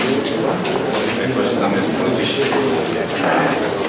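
Indistinct murmured talk of several people in a room, with one brief, louder vocal sound about three and a half seconds in.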